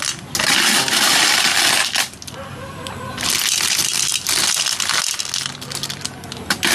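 Snail shells clattering and rattling as scoops of them are tipped from a wire skimmer onto a heaped plate: dense bursts of many small clicks, about half a second in, again around three and a half seconds in, and near the end.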